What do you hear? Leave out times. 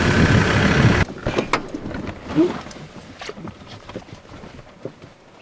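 Truck driving.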